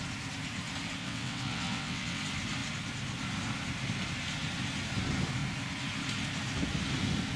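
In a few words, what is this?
tractor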